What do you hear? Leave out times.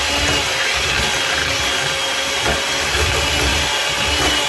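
Electric hand mixer running, its beaters whipping chilled, hardened cream into a body butter.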